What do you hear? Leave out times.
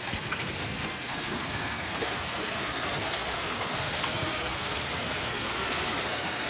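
Steady hiss of beach ambience: wind and shallow waves washing over the sand, with no distinct events.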